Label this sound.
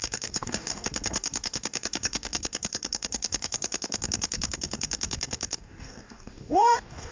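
paintball marker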